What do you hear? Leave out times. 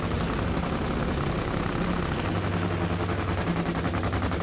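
Supercharged nitro-burning V8 engines of two Funny Cars running very loud at close range through staging and a side-by-side launch.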